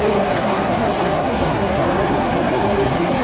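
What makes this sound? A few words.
train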